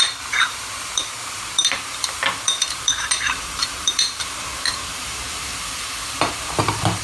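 A metal spoon clinks and taps repeatedly against a glass bowl as chopped green olives are scraped into a pan of vegetable filling, with a few duller knocks near the end, over the steady sizzle of the filling frying.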